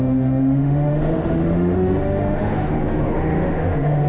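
Honda Civic Type R FK8's turbocharged 2.0-litre four-cylinder engine pulling hard under acceleration, heard from inside the cabin. The revs climb for about three seconds, drop sharply at a gear change, then climb again.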